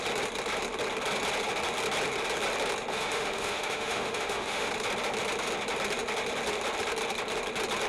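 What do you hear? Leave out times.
Torrential cloudburst pelting the car's roof and windshield, heard from inside the cabin: a dense, steady, very loud clatter of countless drops that never lets up.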